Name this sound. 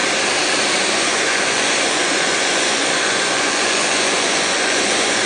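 hair dryer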